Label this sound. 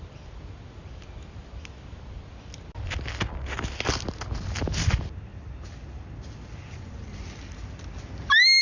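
footsteps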